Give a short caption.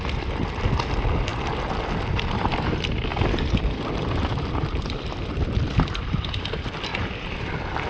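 Mountain bike rolling over a stony dirt and gravel trail: tyres crunching over loose stones, with frequent knocks and rattles from the bike over bumps, under a steady rush of wind on the microphone.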